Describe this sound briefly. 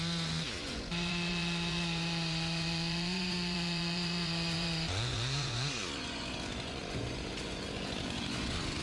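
Stihl chainsaw making the back cut through a large poplar trunk, running steadily under load.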